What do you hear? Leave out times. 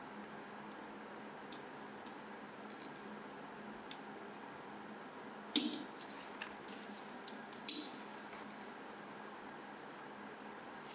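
Hard plastic parts of a Mini 4WD chassis clicking and clattering as they are handled and fitted together by hand: scattered sharp clicks and taps.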